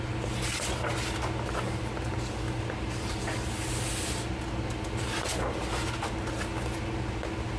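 Pages of a large paperback coloring book being turned by hand: a few brief, soft paper rustles and slides over a steady low hum.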